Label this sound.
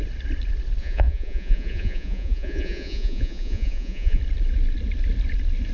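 underwater ambience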